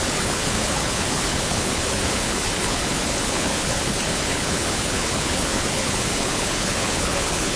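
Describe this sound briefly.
A steady, even hiss with no separate strokes or clicks.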